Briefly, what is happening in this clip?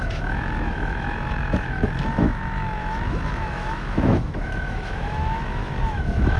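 Wind and sea noise aboard a sailing yacht under way in a rolling sea.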